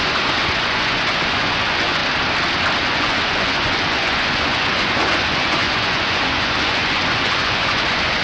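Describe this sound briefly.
Hailstorm: hail and heavy rain pelting the ground, street and trees, a loud, dense, steady hiss.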